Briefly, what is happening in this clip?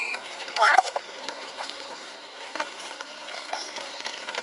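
Plastic clicks, knocks and rubbing as a VW Golf 4 instrument cluster is worked into the dashboard and its plug connectors are pushed home.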